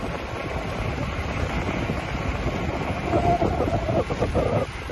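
Wind buffeting the microphone of a camera riding along on a road bike: a steady low rumble. A brief uneven higher sound rises above it a little past halfway.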